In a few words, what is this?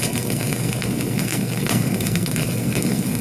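piping bag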